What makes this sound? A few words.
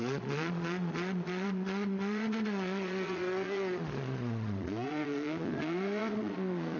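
car engine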